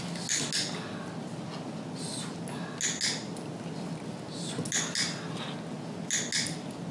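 Dog-training clicker pressed and released four times, each time a sharp double click, every couple of seconds. The clicks mark the dog's behaviour for a treat.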